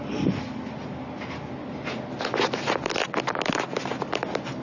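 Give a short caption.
A brush raking through a Great Pyrenees' thick, shedding coat: scattered scratchy strokes.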